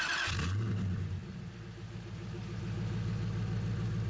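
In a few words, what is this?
car engine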